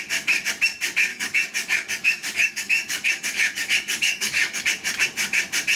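A strip of abrasive cloth drawn quickly back and forth through the saw cuts of a turned camphor laurel tulip, sanding the cut faces: an even rhythm of scratchy strokes, about six a second.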